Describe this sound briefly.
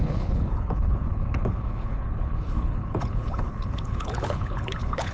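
Light clicks and knocks aboard a fishing kayak.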